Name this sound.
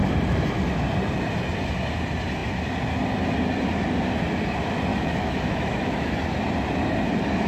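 freight train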